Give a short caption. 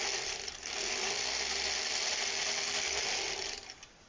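Sewing machine stitching along the edge of a folded fabric tie strip, running steadily.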